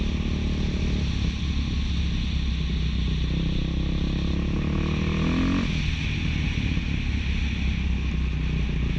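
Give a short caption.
Beta 500 dual-sport motorcycle's single-cylinder four-stroke engine through an FMF 4.1 muffler, running under load as it is ridden, with the revs rising and dropping several times.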